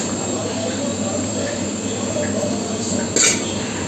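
A metal serving spoon clinks once against metal dishware about three and a half seconds in while rice is served onto brass plates, over a faint steady high-pitched background buzz.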